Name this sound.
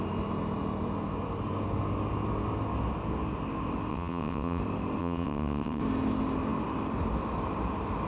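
motorcycle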